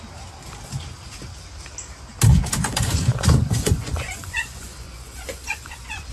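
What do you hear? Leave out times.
Red foxes at play.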